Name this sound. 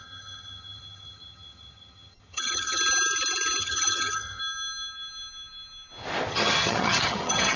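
telephone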